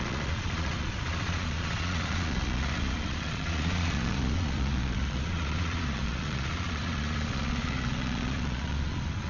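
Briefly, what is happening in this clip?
Hand-cranked auto rickshaw engine idling loud and steady.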